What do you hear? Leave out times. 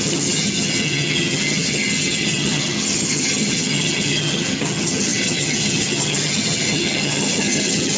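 A train rolling past on the track, its wheels clattering steadily over the rail joints with a continuous loud rumble.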